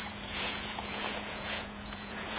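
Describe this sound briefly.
Camera self-timer beeping.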